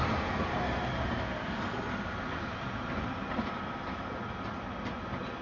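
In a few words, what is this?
diesel train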